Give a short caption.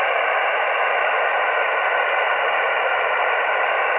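Yaesu FT-818 receiving on 20-metre single sideband: a steady, narrow midrange hiss of band noise from the radio's speaker, with no station answering the CQ call.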